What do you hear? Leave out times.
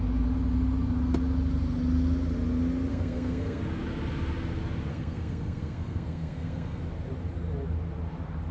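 A motor vehicle's engine running nearby.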